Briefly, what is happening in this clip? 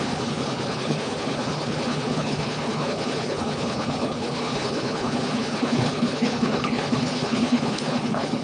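A steady low mechanical hum.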